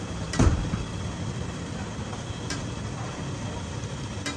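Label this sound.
hum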